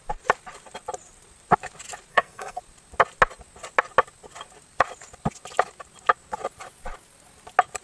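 Steel cleaver chopping a raw chicken into pieces on a wooden cutting board: about a dozen sharp chops at an uneven pace, the blade hacking through bone and meat into the wood.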